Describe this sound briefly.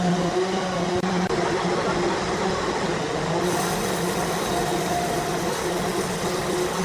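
Large horizontal log band sawmill running: a steady mechanical hum with several held tones, changing abruptly in character a few times.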